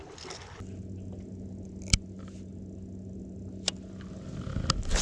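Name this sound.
trolling motor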